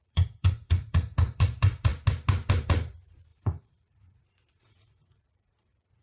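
Hammer tapping a small nail through a thin wooden strip into a wardrobe's side panel: a quick run of about a dozen taps, roughly four a second, then one last tap a moment later.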